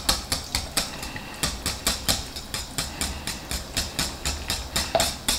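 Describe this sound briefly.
Wire whisk beating barbecue sauce and grape jelly in a glass mixing bowl.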